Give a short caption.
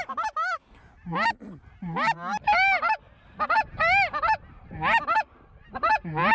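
Goose honking.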